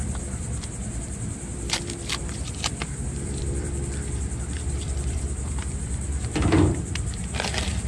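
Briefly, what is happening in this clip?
Clear packing tape being peeled off a truck's side-mirror housing and the handheld mirror taped into it: irregular crackles, rips and clicks of tape and plastic.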